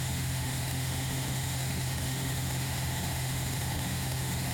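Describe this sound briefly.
Chevrolet ZZ4 350 small-block V8 on 180-degree headers running loud and steady at speed. The 180-degree headers give it an even, unusual note that doesn't sound like a typical V8.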